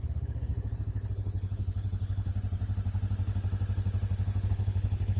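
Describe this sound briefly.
Jawa RVM 500 scrambler's 500 cc engine started on the electric starter: a brief rising starter whine.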